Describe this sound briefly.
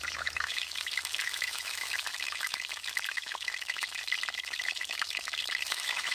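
Fish frying in hot oil in a pan.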